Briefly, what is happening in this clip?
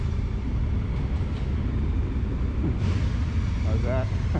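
Motorcycle engine running at low speed.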